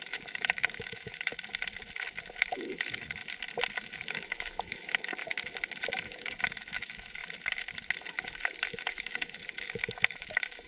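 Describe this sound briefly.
Underwater sound picked up by a camera in the sea: a constant fine crackling over a steady watery hiss, with a few short low bubbling gurgles.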